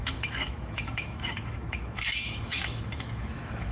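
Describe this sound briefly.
Irregular clicks and clinks of a metal handrail, its spacer and loose bolts and washers being handled and fitted together.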